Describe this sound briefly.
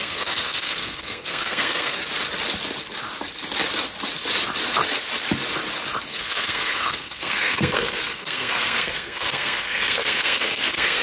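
Shiny metallic foil gift wrap crinkling and tearing as a present is unwrapped, with scattered sharp crackles and clicks.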